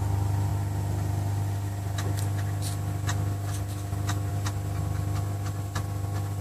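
Steady low electrical hum, with a scattering of faint sharp clicks in the middle.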